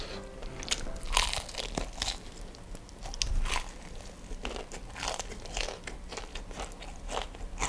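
Crispy fried chicken (ayam geprek) being bitten into and chewed, a rapid irregular series of crisp crunches of the fried coating.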